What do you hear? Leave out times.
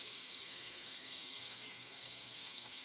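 Large vertical band saw running, its blade and wheels giving a steady high hiss that holds even throughout.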